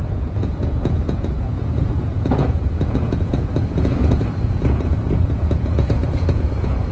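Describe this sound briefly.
Running noise inside a Nankai 1000-series electric train at speed: a steady low rumble with wheels clicking over rail joints.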